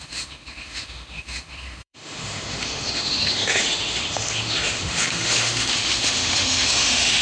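Outdoor park ambience with birds chirping. After a brief dropout about one and a half seconds in, it grows louder, with irregular crunching steps on a gravel path that build up near the end as a jogger runs close by.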